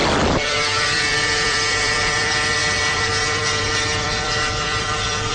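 Wind rushing loudly over a phone microphone held out of a fast-moving car's window, cutting off abruptly under half a second in. After that comes the steady drone of the car's engine at high cruising speed, heard inside the cabin.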